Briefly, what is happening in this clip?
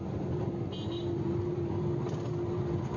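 Auto-rickshaw engine running steadily, heard from the passenger seat over road noise.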